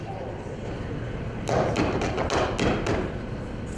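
A quick series of about seven knocks, as on a door, spread over a second and a half in a large hall.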